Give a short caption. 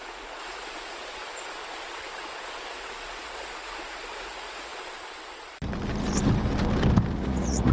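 A shallow creek trickling steadily over a stony riffle.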